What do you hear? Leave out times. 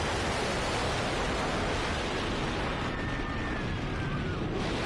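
Loud rushing wind buffeting the microphone, mixed with the rumble of the Yukon Striker steel dive coaster's train at speed on its track. The roar is continuous.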